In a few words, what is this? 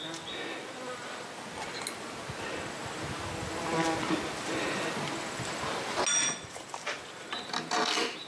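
metal file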